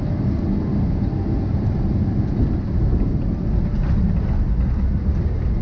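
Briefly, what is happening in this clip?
Jet airliner cabin noise over the wing on final approach and landing: a steady low rumble of engines and airflow.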